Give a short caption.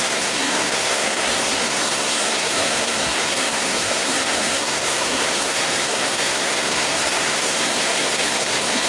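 Small waterfall cascading over rock into a shallow pool: a steady, even rush of falling water, mostly hiss and splash with little deep rumble.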